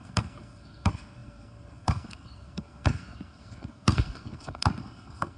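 A rubber ball being dribbled on an asphalt driveway, bouncing about once a second, seven bounces in all.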